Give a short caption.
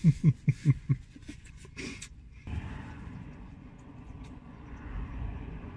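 A man laughing in a few short bursts.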